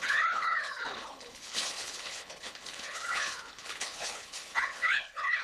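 A young child's high-pitched voice calling out in three stretches that rise and fall, over the crinkling and tearing of Christmas wrapping paper.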